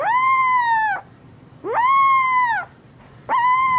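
A young puppy howling: three high, drawn-out howls, each about a second long, rising sharply in pitch at the start and sliding down at the end, with short pauses between them.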